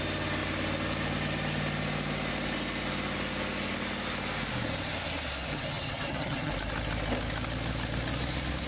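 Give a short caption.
Chrysler 318 V8 engine of a homemade articulated tractor running, its pitch dropping toward idle and picking up again several times as the tractor slows and pulls away.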